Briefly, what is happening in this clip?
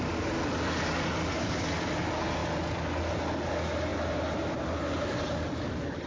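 A helicopter's rotor and engine running loud and steady close by as it lifts off and climbs away.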